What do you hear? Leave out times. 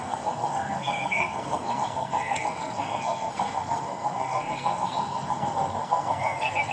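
Small birds chirping in short, scattered calls over a steady background hum.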